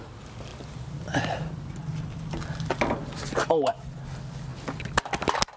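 A few quick knocks from a hexagonal steel bar being handled under a semi-trailer, near the end, over a steady low hum. A man mutters briefly.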